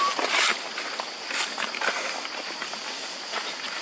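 Dry leaf litter rustling and crackling under monkeys moving about, in a cluster of crisp bursts in the first second and then scattered small crackles.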